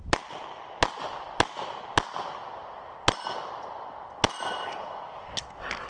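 Stainless semi-automatic pistol firing six shots, unevenly spaced about half a second to a second apart with a longer gap after the fourth; two of the later shots are followed by a brief metallic ring. A few fainter sharp clicks follow near the end.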